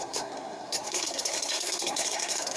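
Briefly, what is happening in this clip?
Metal clicking and rattling as flat steel bar stock is rolled through a homemade hand-cranked roller bender, the roller shaft turned with a cross wrench.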